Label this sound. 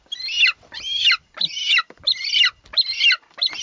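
eagle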